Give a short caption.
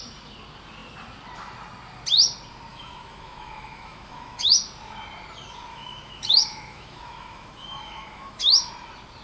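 Olive-backed sunbird calling.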